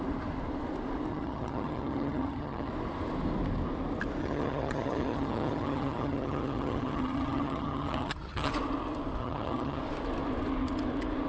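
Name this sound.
bicycle ride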